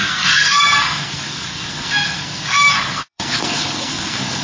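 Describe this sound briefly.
Cleaver chopping greens and chillies on a wooden chopping board.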